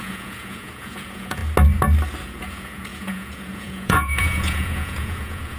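Ice hockey stick and puck impacts: two sharp knocks about one and a half seconds in, then the loudest crack near four seconds in as a shot is taken at the goalie, with a low ringing that fades over the next second or so.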